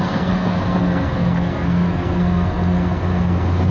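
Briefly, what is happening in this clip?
Fiat Kobelko FL145 crawler loader's diesel engine running under load as it levels soil, its pitch stepping up and down with the work.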